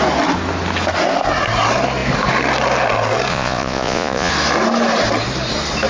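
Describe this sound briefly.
Skateboard wheels rolling and carving across the concrete of a skate bowl: a continuous rushing rumble with a few sharp clacks of the board.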